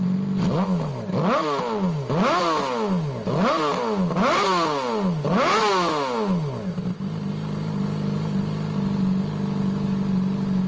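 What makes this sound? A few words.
motorcycle exhaust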